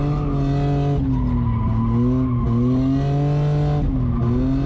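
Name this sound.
drift car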